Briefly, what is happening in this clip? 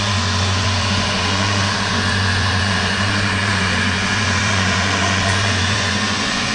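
Electric heat gun blowing steadily, its fan running with a low hum, as it melts wax on a smoke-fired clay pot.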